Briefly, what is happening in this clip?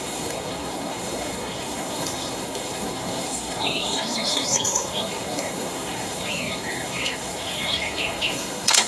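Outdoor ambience of small birds chirping over a steady background hiss, broken by a few sharp clicks and knocks.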